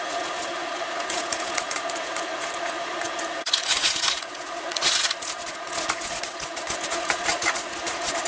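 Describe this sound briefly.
Lemon being zested on a fine hand grater over a stainless steel tray: rhythmic rasping strokes.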